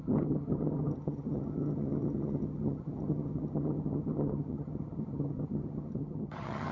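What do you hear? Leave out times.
Boeing 747-400 climbing out after takeoff, a low engine rumble with gusts of wind on the microphone.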